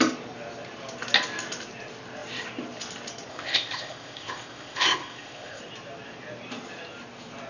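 A handful of faint, scattered clicks and knocks as plastic flush-valve repair parts are handled and fitted inside a dry porcelain toilet tank, the loudest about four and a half seconds in.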